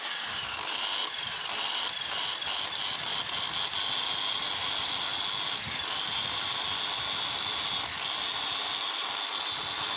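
Bosch Super Hobby 400 W 10 mm electric drill running with no bit in the chuck, a steady high whine whose pitch dips briefly a few times. The motor's fault is put down to worn carbon brushes.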